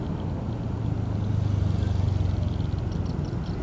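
A steady low mechanical rumble with a hum, as of a motor running.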